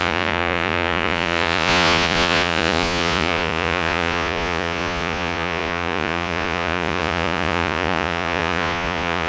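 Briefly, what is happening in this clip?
Sea waves washing on a shore, a steady rush that swells and ebbs.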